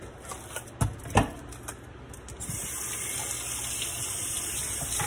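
Two knocks, then a kitchen tap running steadily for about three seconds before being shut off near the end.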